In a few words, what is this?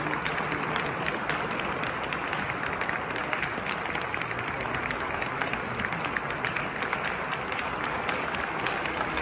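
applause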